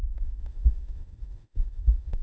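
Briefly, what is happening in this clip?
Low rumbling noise on the phone's microphone.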